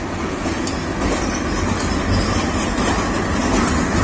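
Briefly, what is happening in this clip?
Coaches of a Bangladesh Railway intercity express rolling across a steel girder bridge: a steady rumble with the clatter of wheels.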